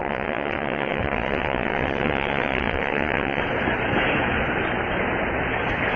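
Steady static hiss with no voice, the background noise of an old, narrow-range radio or tape recording of a sermon, holding an even level throughout.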